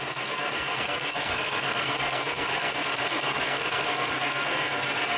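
KitchenAid Artisan stand mixer running steadily, its wire whip beating egg whites in a stainless steel bowl, with a fast, even pulsing in its whir.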